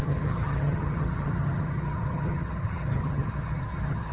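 Motorcycle riding along, its engine running under a steady, uneven low rumble of wind on the microphone.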